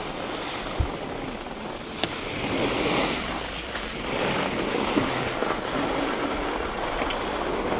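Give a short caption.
Skis sliding and scraping over groomed piste snow: a rushing hiss that swells and fades.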